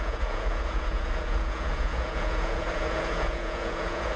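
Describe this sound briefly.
1989 Suzuki GSX-R 1100's inline-four engine running at a steady cruise under heavy wind rumble on the microphone.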